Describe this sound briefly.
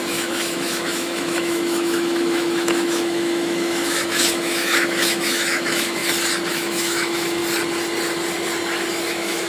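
Handheld power detail sander running against the painted wooden panels of a door, a steady motor hum with the rasp of the sanding pad on paint.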